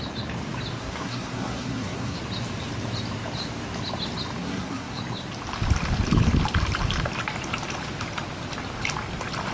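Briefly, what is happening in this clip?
Water trickling and splashing steadily.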